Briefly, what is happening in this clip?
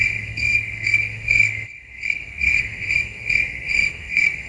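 Crickets chirping in a steady, even rhythm of repeated high chirps.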